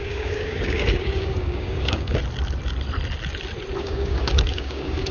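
Wheels of a dog-pulled board rolling over pavement: a steady low rumble with a faint even hum, and a few sharp clicks about two seconds in and again near the end.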